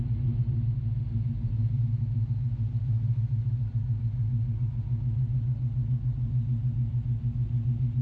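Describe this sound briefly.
Chevrolet 350 V8 with headers and a dual exhaust with Flowmaster-style mufflers, idling steadily with an evenly pulsing, deep exhaust note.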